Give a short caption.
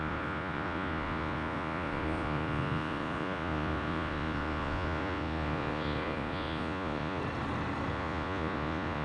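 Steady din of a busy exhibition hall: crowd chatter mixed with the whine of the electric motors and hydraulic pumps of radio-controlled model trucks and excavators.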